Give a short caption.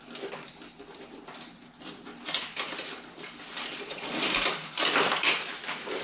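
Hands rustling and crinkling the tags and packaging on a new motocross helmet as they are pulled off.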